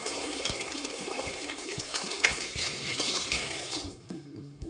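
Water running from a tap into a sink, a steady rush that stops about three and a half seconds in.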